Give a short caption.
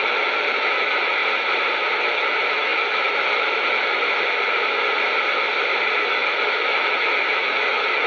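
CB radio receiver hissing with steady static: open band noise with no station coming through.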